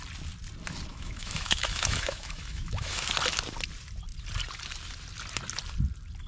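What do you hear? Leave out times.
Bare hands squelching and sloshing through wet mud and shallow muddy water, groping for fish, with irregular wet scooping sounds and a couple of sharper splashes.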